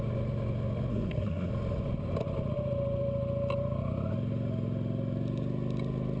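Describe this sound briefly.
Cruiser motorcycle engine running under way.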